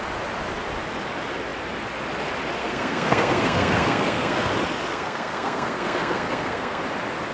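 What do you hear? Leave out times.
Ocean surf: waves breaking and washing up the shore in repeated swells.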